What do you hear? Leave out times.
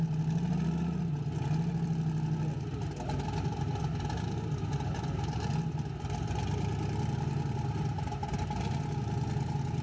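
Jeep CJ's engine running at a fast idle with small blips of throttle.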